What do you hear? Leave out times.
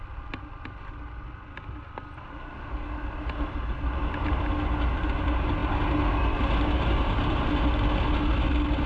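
Motorcycle engine running steadily while riding on city streets, over a heavy low rumble.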